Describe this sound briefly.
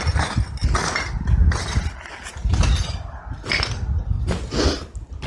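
Footsteps crunching over broken roof tiles and rubble.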